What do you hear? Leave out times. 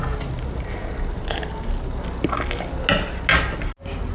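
Cutlery clinking against a dish.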